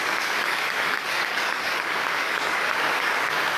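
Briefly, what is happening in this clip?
Audience applauding steadily: dense, even clapping from a full hall.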